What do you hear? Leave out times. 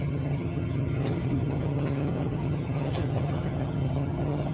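Inside a moving car: a steady low rumble of engine and tyre noise.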